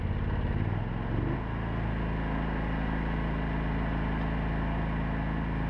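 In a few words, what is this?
lawn tractor engine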